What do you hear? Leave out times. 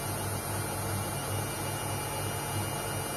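LG Intellowasher front-loading washing machine running steadily with its motor humming and drum turning.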